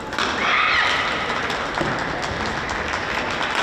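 A sharp racket strike on a badminton shuttlecock about half a second in, then a shout and clapping from the hall as the rally ends, with a few lighter taps after.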